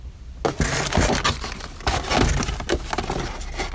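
Carded action-figure packages being handled and pulled from a box: a series of short plastic-blister and cardboard clacks and rustles, the loudest about two and a half seconds in.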